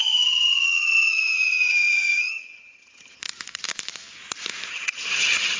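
A firework whistle falling slowly in pitch for about three seconds, then cutting off. From about three seconds in come irregular sharp pops and crackles that grow denser: a silver strobe fountain burning, its strobe composition popping as it flashes.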